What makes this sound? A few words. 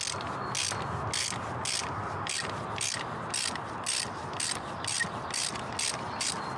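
ratchet wrench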